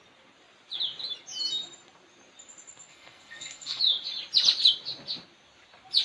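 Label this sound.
parrot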